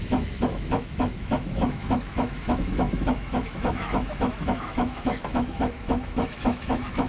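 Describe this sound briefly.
Narrow-gauge steam locomotive No. 7 'Tom Rolt' working along under steam, heard close up from on the engine: a steady run of evenly spaced exhaust chuffs over continuous steam hiss.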